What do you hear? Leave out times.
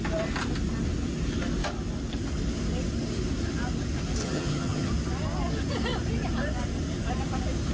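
Steady low rumble of a Boeing 767-300ER's economy cabin.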